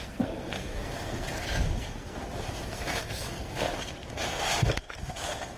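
Nylon tarp fabric and puffy jacket sleeves rustling as a tarp door panel is pulled taut by hand, with a sharp knock about four and a half seconds in.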